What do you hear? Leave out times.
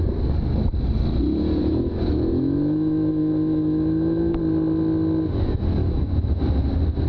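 Polaris Sportsman ATV engine running hard along a bumpy dirt trail, with knocks and rattles from the rough ground.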